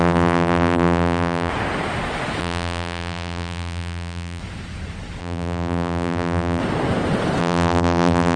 sound of the waves
Zoom H2n MS+XY +Sptial Audio